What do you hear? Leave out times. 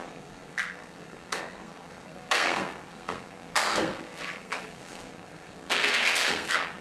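Irregular knocks and short rustling bursts of small objects being picked up, handled and set down on a table, over a steady background hiss.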